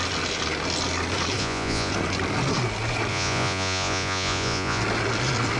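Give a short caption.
Homemade electric dirt bike riding over a rough forest trail: a steady low motor drone under a noisy rush of tyres, drivetrain and plants brushing the bike.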